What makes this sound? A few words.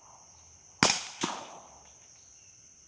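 pistol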